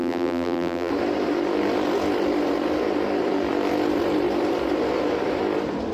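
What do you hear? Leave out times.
Motorcycle engine running loud and continuously as it circles the vertical wooden wall of a wall-of-death drum, its pitch wavering slightly as the throttle varies.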